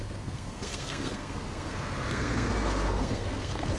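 A car going by on the road, its rumble and tyre noise swelling to a peak about three seconds in and then easing, with light rustling and clicks from a fabric tackle bag being handled.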